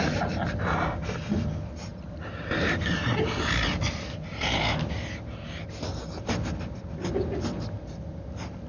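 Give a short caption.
A man panting and sniffing in short, irregular bouts.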